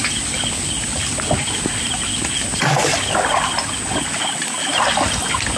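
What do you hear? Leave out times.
Pond water sloshing and splashing as a man wades with a plastic drum of live catla and tips it to release the fish into the pond.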